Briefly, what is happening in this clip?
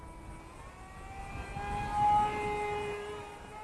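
Seal Wing G1500 RC glider's electric motor and propeller whining overhead.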